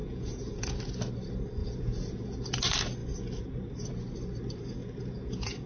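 Small clicks and scrapes of a Matchbox diecast Ford Fairlane's metal body and plastic parts being worked apart by hand, with a few faint clicks about half a second in, the sharpest click about two and a half seconds in, and another near the end.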